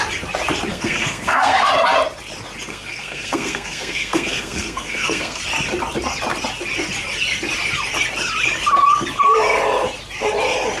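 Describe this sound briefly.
A bunched flock of six-week-old muscovy ducklings peeping continuously.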